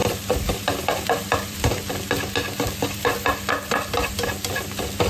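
Black nylon slotted spatula knocking and scraping against a non-stick frying pan as scrambled egg and vegetables are broken up and stirred, about three or four knocks a second. A steady sizzle of frying runs underneath.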